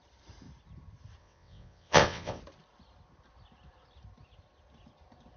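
An axe strikes a log on a chopping block once, about two seconds in, splitting firewood with a sharp crack of wood, followed by a smaller knock.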